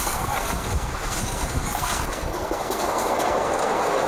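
ICF MEMU electric passenger train running at about 100 km/h, its wheels rumbling and rattling steadily over the rails. Heard from an open doorway as the train passes a steel truss bridge.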